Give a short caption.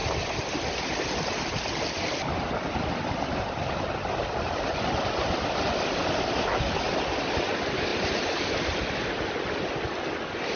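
Hot-spring water and river water rushing steadily over rocks.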